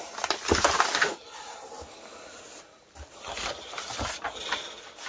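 Paper packing rustling and sliding as a loose sheet is lifted off newspaper inside a cardboard box, in two spells with a short lull between.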